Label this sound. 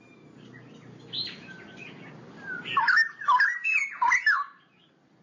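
bulbul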